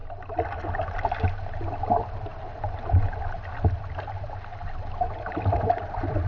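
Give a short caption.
Water rushing and splashing against the hull of a small Sabot sailboat heeled over under sail, with low rumbling wind buffeting and knocks on the microphone.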